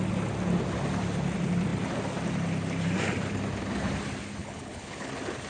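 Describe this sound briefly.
Single outboard motor pushing a 16-foot jon boat at low speed.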